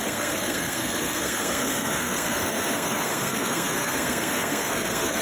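Water rushing and splashing over bare rock near the head of a waterfall, churning into whitewater: a steady rushing noise that grows slightly louder toward the end.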